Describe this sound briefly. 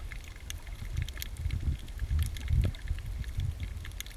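Muffled underwater sound picked up by a camera in its waterproof housing: a faint, uneven low rumble of water moving around the housing as the snorkeler swims, with faint scattered clicks throughout.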